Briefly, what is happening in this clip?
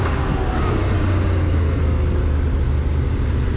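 Yamaha Ténéré 700's parallel-twin engine running through an Akrapovič exhaust as the motorcycle rides along.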